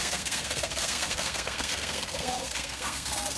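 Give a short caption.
Truck-mounted concrete pump running while pouring a slab: a steady low engine drone under a rapid, irregular clatter of knocks.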